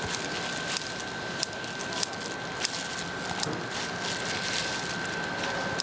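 Korean jeon frying in oil on a griddle: a steady sizzle with frequent small crackles and pops.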